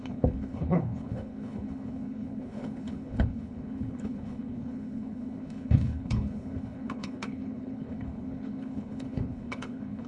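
Metal tools clicking, tapping and scraping against a car's rear trailing arm as a screwdriver pries at it, with a sharper knock about five and a half seconds in. A steady low hum runs underneath.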